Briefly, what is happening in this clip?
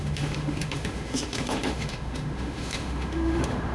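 Scattered small clicks and taps from handling stripped wires and plastic wire connectors on a wooden worktable.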